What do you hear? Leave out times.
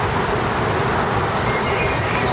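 Steady outdoor park ambience: an even, unbroken hum.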